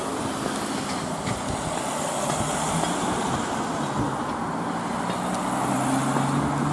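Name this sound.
ambulance siren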